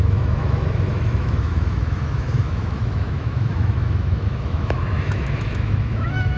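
Steady low rumble of road traffic, with a couple of faint clicks and a brief high call about six seconds in.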